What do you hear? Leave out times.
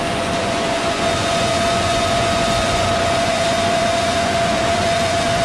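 UH-1Y Venom helicopter's engines and rotor heard from inside the open cabin: a steady rush of noise with a thin, high steady whine.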